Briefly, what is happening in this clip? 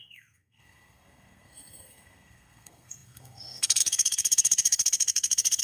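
Woodpecker calling.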